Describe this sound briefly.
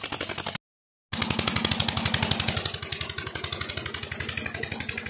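A Petter single-cylinder diesel engine driving a tube-well pump runs steadily with a rapid, even firing beat.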